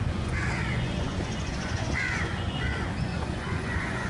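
Birds calling outdoors: four short, harsh calls spread across a few seconds, over a steady low rumble.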